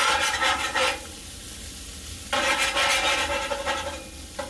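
Spatula scraping and stirring food across the steel top of a Blackstone flat-top griddle: two bouts of quick strokes, about a second each, one at the start and one about two and a half seconds in, with the food sizzling underneath.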